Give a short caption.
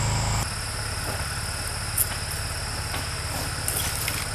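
Steady high-pitched chorus of insects.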